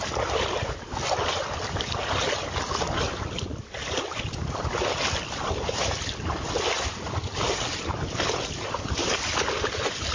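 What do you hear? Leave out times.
Wind buffeting the microphone: a loud, continuous rumble that swells and falls irregularly in gusts.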